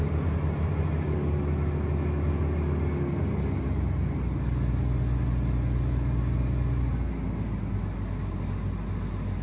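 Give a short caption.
Wood chipper engine running steadily with no wood being fed.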